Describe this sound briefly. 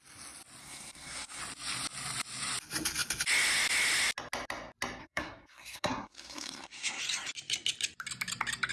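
Kitchen prep sounds in quick cuts: dry flour handled in a glass bowl, a dark bowl set down and handled on a wooden board with clinks and rubbing, and a stream of dry semolina pouring into a glass dish.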